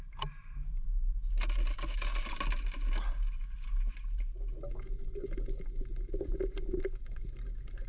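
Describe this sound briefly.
Shallow seawater sloshing and splashing as blue swimming crabs are caught by hand while wading.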